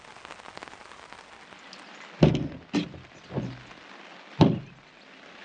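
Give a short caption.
Rain falling steadily.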